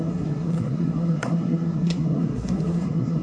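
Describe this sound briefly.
Small irregular clicks, taps and scrapes of a disassembled FPV drone's plastic ducts, frame and screws being handled by hand.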